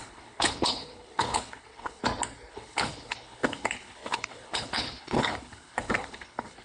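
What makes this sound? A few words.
utensil stirring pot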